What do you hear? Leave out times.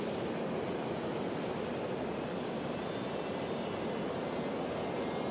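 A-10 Thunderbolt II's twin General Electric TF34 turbofan engines running: a loud, steady jet rush with a thin high-pitched whine that drifts slowly upward.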